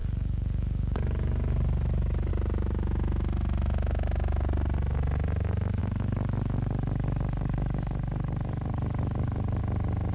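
Steady engine drone with a rapid pulsing beat, changing abruptly to a new, fuller drone about half a second in.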